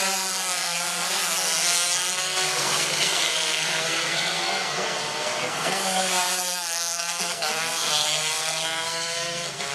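125cc two-stroke underbone race motorcycles running at high revs on a road circuit. Several engines overlap, each one's pitch rising and falling as the bikes go by.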